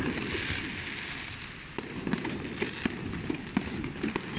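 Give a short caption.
Aerial fireworks bursting in a dense run: many sharp bangs and crackling pops, one close on another.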